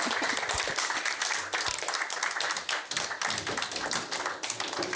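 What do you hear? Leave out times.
Audience applauding.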